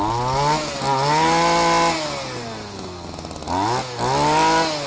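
Small four-stroke petrol engine of a portable water pump being revved. It climbs quickly and is held high for about a second, drops back, then is blipped up twice more near the end.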